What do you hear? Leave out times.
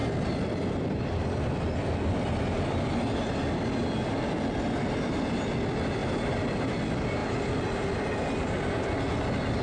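CSX intermodal freight train's container and trailer cars passing close by at speed: a loud, steady rumble of steel wheels on the rails with thin, high-pitched tones from the wheels running through it.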